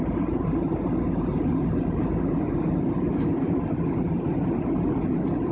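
Steady drone of a jet airliner in flight, heard from inside the cabin at a window seat: engine and airflow noise, even and unbroken.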